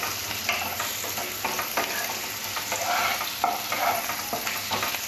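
Onion and capsicum pieces sizzling in hot oil in a kadai while a wooden spatula stirs them, with frequent short scrapes and taps against the pan.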